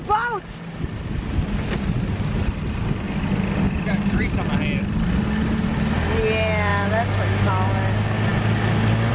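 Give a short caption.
Boat's outboard motor running under way with a steady low drone.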